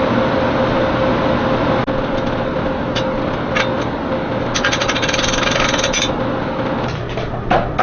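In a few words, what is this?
chop saw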